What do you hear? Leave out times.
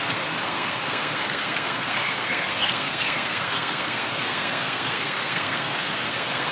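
Steady, rain-like hiss and spatter of water dripping and falling in many thin streams down the rock face of the Umbrella waterfall. A few short, high chirps sound now and then.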